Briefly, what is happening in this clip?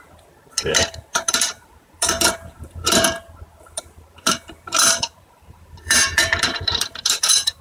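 Scattered metal clinks and knocks of an adjustable wrench against the brass fittings on a gas cylinder valve, in short separate strikes with pauses between them.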